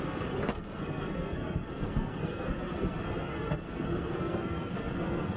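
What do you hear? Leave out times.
Passenger railway carriage rolling along the track: a steady, continuous rumble of wheels on rails with a few faint steady tones over it.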